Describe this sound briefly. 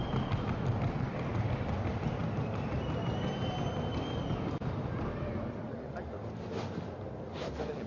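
Hooves of a Colombian trocha mare beating on the hard track at trocha gait.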